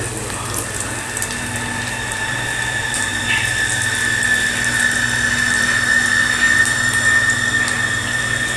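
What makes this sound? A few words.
frying food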